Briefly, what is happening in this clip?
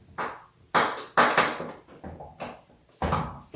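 Hand-tool knocks and clanks as a wrench is worked on the alternator mounting bolts of a Honda D16 engine: a handful of separate sharp hits.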